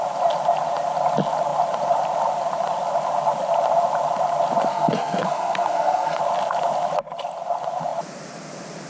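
Underwater recording of a steady whirring hum, with a few sharp knocks scattered through it and a loud knock about seven seconds in. The hum cuts off suddenly about eight seconds in.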